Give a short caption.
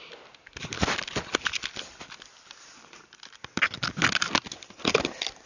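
Handling noise on a handheld camera's microphone: rustling and scraping of clothing and hands with many crackling clicks as the camera is carried.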